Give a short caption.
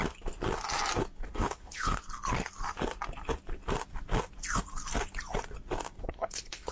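Thin, hollow ice cubes being bitten and chewed close to a clip-on microphone.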